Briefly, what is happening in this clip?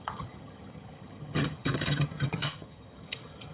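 Small plastic clicks as the snap-in plastic bridges are popped out of the circuit board.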